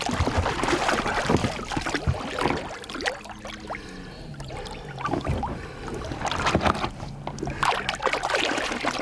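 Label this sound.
water splashing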